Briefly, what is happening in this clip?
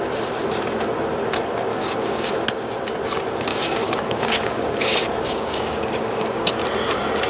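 Pokémon booster pack's foil wrapper crinkling and tearing as it is opened and the cards are handled.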